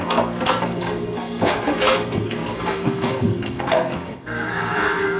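A few scattered clicks and knocks, then about four and a half seconds in an electric hair trimmer switches on and runs with a steady buzz.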